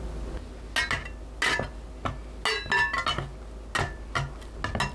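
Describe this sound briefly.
Stainless steel bench scraper chopping through crumbly scone dough and clinking against a glass mixing bowl.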